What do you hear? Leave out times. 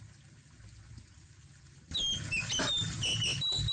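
Oriental magpie-robin (kacer) singing.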